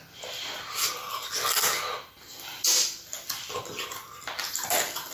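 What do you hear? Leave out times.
A person eating fufu and chicken in light soup by hand, close to the microphone: irregular wet smacking and chewing sounds.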